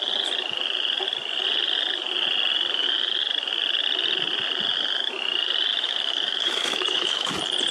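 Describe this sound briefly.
A chorus of frogs calling.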